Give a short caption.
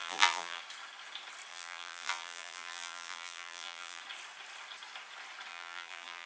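Food sizzling steadily in a frying pan while it is stir-fried.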